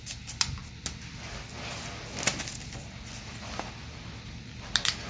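Colored origami paper being folded and creased by hand on a tabletop, its corners brought in to the centre: scattered soft crinkles and taps, the sharpest about two seconds in and again about four and a half seconds in.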